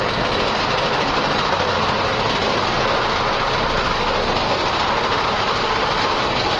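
Mine-train roller coaster cars running along the track, a steady rumble and rattle heard from inside a moving car.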